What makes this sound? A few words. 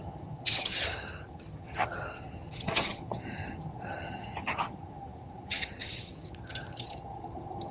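model parts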